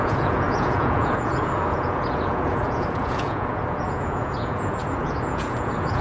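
Small birds chirping and twittering, with a few high thin whistled notes, over a steady outdoor background hiss.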